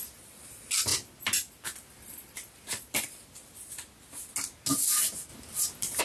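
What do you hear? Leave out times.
A deck of tarot cards being shuffled and handled: faint, scattered soft snaps and rustles.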